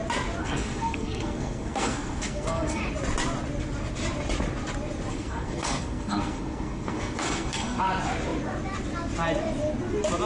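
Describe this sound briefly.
Badminton racket strings striking a shuttlecock during rallies.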